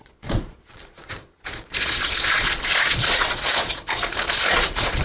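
Silvery foil wrapper of a baseball card pack torn open and crinkled by hand. A few faint clicks come first, then a dense crackle starts about one and a half seconds in and runs on for over four seconds.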